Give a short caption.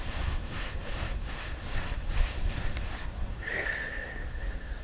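Stomach and bowel sounds picked up by a lavalier microphone pressed against the belly.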